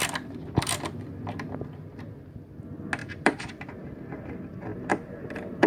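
Hand ratcheting screwdriver tightening a screw into a wooden vanity leg, its ratchet giving about eight sharp clicks at uneven intervals.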